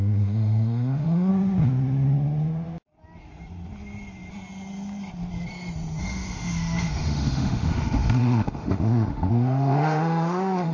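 Rally car engines at full throttle, the pitch climbing and dropping sharply with each gear change. After a brief cut about three seconds in, a car approaches and passes close, its tyres on the loose gravel adding a noisy hiss under the engine.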